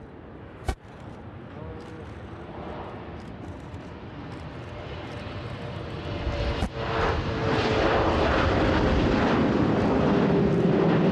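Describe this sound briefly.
Twin PowerJet SaM146 turbofan engines of a Sukhoi Superjet 100 at takeoff thrust.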